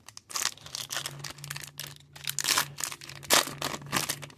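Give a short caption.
Foil wrapper of an O-Pee-Chee hockey card pack crinkling and crackling as the torn pack is peeled open and the cards are slid out.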